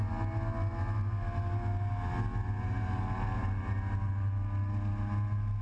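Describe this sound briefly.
Race car engine heard from inside the open, stripped cockpit, under hard acceleration with its pitch climbing steadily.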